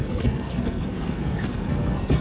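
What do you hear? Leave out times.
Shatabdi Express coaches running on rail, heard from the open coach door: a steady rumble of wheels.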